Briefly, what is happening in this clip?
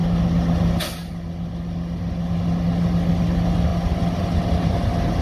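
Heavy diesel engines of a bulldozer and dump truck running at work.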